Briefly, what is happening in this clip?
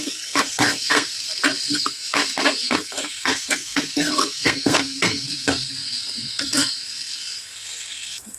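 A spoon knocking and scraping against a cooking pan as food is stirred.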